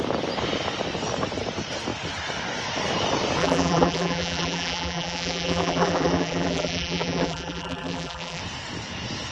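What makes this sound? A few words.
wind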